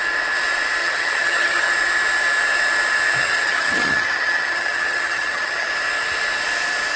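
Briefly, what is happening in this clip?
Craft heat gun blowing steadily, with a steady high whine from its fan motor, drying freshly stamped ink on cardstock.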